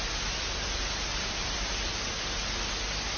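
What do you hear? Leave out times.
Steady hissing static, like an off-air television after sign-off.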